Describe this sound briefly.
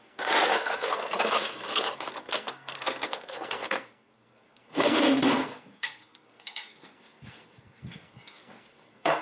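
Eating cereal: a spoon clinking and scraping against a bowl in scattered sharp knocks and short noisy bursts.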